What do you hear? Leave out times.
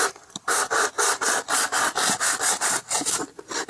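Kitchen knife blade sawing and scraping along the taped seam of a small cardboard box.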